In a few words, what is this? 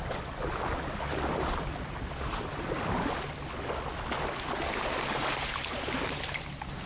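wind and water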